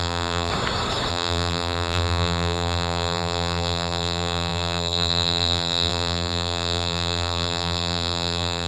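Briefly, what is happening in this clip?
Cricket (Gryllidae) singing.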